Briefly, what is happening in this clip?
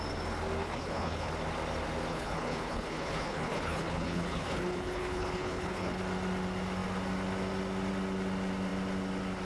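Crawler bulldozer's diesel engine running steadily under load.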